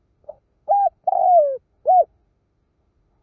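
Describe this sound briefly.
Spotted dove cooing.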